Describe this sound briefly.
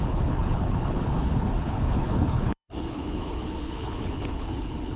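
Wind rushing over a handlebar-mounted camera's microphone while riding a road bike, with road noise from the tyres.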